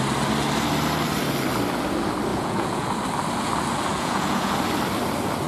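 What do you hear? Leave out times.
A Trolza-5265.08 'Megapolis' trolleybus pulling in to a stop, over the steady noise of tyres and passing traffic on a snowy road.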